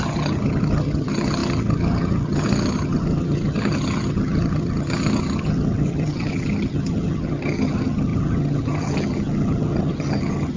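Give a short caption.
Domestic cat purring steadily right at the microphone, a low, even, pulsing rumble that runs on without a break.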